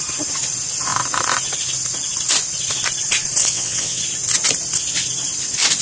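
Plastic car rain visor (window deflector) being pulled off the door frame: a series of about seven sharp clicks and cracks as it comes free, the loudest near the end.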